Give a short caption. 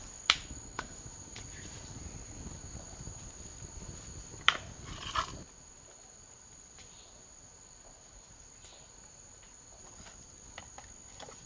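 A steady high-pitched insect drone.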